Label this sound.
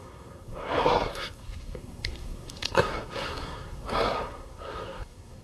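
breathing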